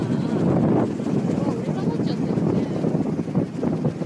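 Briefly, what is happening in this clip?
River rapids rushing and splashing close by as a boat drifts through whitewater, with wind buffeting the microphone.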